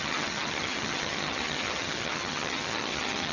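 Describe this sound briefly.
Fast-flowing muddy floodwater rushing past in a steady wash of noise.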